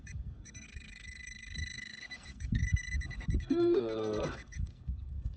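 Metal detecting pinpointer probe pushed into a clod of earth: a few quick high beeps, then a steady high pulsing tone for about two seconds as it sits over the target in the clod. Around four seconds in, a short rising animal call sounds, the loudest thing here.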